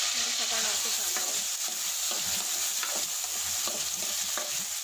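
Chopped tomatoes sizzling in hot oil in a karahi, just added to browned garlic, with a spatula scraping and stirring them through the pan in short strokes.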